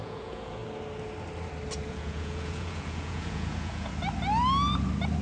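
A police car's engine rumbles louder as it pulls up. About four and a half seconds in comes one short rising siren whoop, followed by a few quick siren chirps at the end.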